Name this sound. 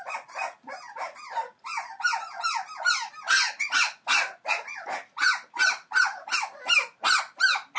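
puppy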